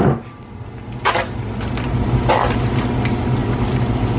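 Metal kitchen tongs tossing spaghetti in a frying pan: a couple of sharp clicks at the start, then faint taps and scrapes over a steady low hum.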